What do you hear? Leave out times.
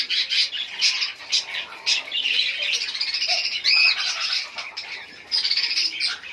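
Lovebirds chattering: a near-continuous run of short, high, overlapping chirps and squeaks.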